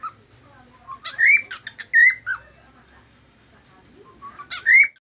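Cockatiel whistling: short, rising whistled chirps in about four loud bursts, stopping about five seconds in.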